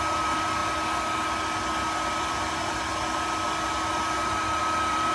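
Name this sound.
blower motor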